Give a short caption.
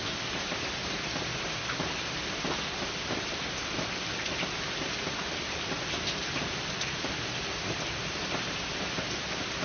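Steady rain falling.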